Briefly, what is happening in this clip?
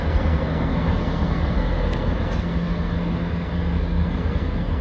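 Diesel train running at the station.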